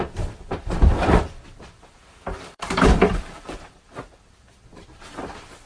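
A few dull knocks and thumps, a group about a second or two in and the loudest one nearly three seconds in, with fainter ones near the end.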